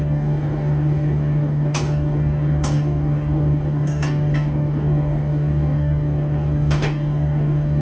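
Spoon and fork lightly clicking against a glass bowl and plate a few times while eating, over a steady low electrical hum.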